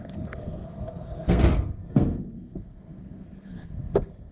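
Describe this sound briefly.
Stunt scooter wheels rolling over concrete with a steady rumble, broken by several sharp knocks and bangs as the deck and wheels hit the ground.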